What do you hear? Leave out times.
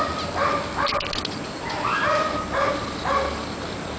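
Kittens mewing in a series of short, high calls.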